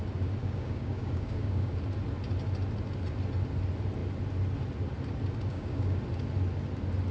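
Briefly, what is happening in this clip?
Edge of a small plastic dish scraped back and forth over carpet, working baking soda into the pile.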